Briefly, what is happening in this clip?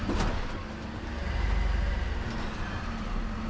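Bin lorry running and driving slowly, heard from inside the cab.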